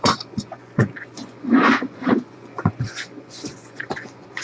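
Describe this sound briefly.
Cardboard trading-card box and foil-wrapped packs being torn open and handled: irregular crinkling, rustling and tearing in quick bursts.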